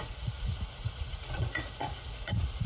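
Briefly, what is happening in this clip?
Pot of onion-and-pepper sauce sizzling as fried salt fish pieces are laid into it, with scattered short clicks and soft knocks from the pieces going into the pot.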